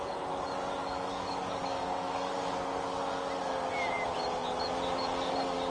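Thunder Tiger T2000 RC model plane's engine droning steadily in flight, its pitch drifting slightly as it passes. A small bird chirps over it in two short runs of quick high notes.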